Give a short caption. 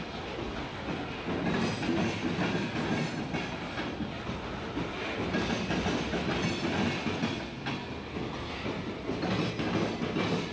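Loaded coal cars of a slow CSX coal train rolling past close by, steel wheels clacking and clattering over the rails.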